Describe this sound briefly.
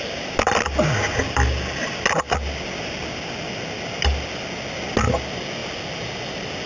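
Ice tools hooking and scraping on rock during dry tooling.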